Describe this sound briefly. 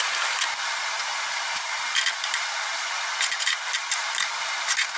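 Scattered sharp metallic clicks and clinks of steel hardware being handled: nuts and threaded rods knocking together and grinder discs set onto the rods.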